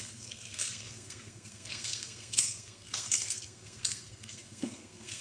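Gloved hands kneading a wet lump of homemade glue-and-laundry-detergent slime over a metal bowl, with irregular soft squelches about twice a second.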